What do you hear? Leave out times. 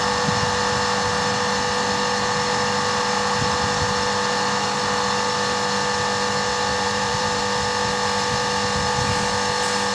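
Kärcher HD 5/15 C pressure washer running steadily, its motor and pump giving a constant hum with several fixed tones, over the hiss of the high-pressure spray. This is the washer's test run under load after its pump rebuild.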